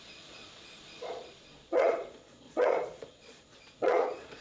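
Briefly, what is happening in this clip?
A dog barking.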